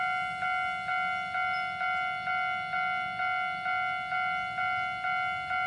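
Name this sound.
level crossing bell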